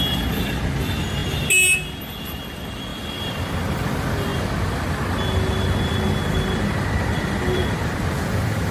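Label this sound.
traffic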